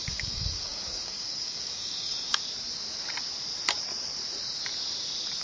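Steady, unbroken high-pitched drone of insects, with two sharp clicks about a second apart near the middle.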